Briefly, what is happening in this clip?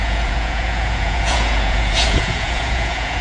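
Class A4 steam locomotive 60007 Sir Nigel Gresley blowing off steam.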